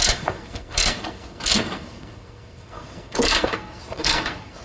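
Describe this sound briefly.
A 13 mm wrench loosening the nuts on an exhaust flange.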